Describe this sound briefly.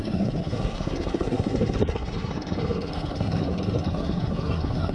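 Paramotor engine idling steadily on the pilot's back, its propeller turning, with a low, even engine drone and no change in throttle.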